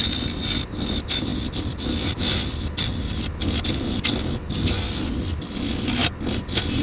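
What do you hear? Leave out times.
Lathe gouge cutting a spinning cast-resin vessel, a steady scraping as the tool peels off ribbon shavings, with the lathe running underneath.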